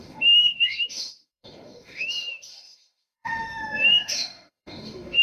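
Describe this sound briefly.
Sooty-headed bulbul (kutilang) singing persistently.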